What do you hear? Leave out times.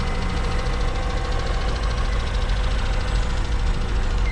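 Kubota compact tractor's diesel engine running steadily at idle, loud and close, with an even, rapid firing pulse.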